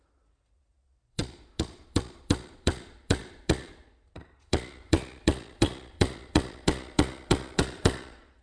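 Hammer driving a nail through a wooden rail into the edge of a plywood hive floor: a run of even blows about three a second starting about a second in, a brief break near the middle, then a longer run at the same steady pace.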